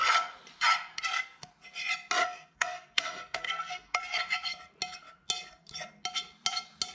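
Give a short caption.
A metal fork clinking and scraping rapidly against metal cookware, leaving a ringing note, as spaghetti is stirred into its sauce.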